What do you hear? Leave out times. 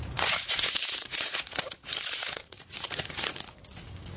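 Foil wrapper of a Magic.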